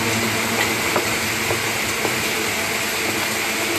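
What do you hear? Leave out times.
A steady mechanical hum with a low drone, slowly fading, from an unseen machine. A few faint knife taps on a wooden chopping board as raw pork is cut.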